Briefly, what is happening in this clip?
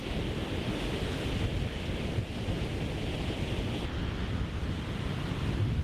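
Strong wind buffeting the microphone over the steady wash of waves breaking on a sand-and-shingle beach.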